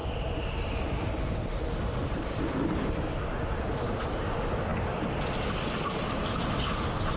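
Indoor rental go-kart driving on track: a steady rush of tyre and wind noise with a faint motor whine that shifts in pitch.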